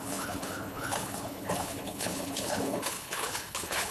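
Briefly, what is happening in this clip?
Wire whisk beating a thick flour-and-water batter in a stainless steel bowl: quick, irregular clicks and scrapes of the wires against the bowl.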